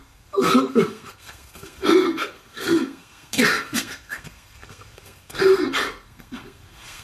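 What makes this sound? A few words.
human voice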